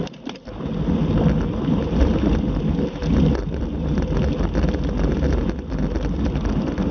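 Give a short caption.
Wind rumbling and buffeting on the microphone of an action camera on a moving bicycle.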